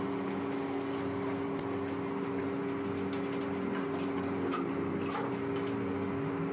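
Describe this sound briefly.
Scattered clicks and knocks from rolls of carpet underlay being handled and laid on the floor, over a steady hum.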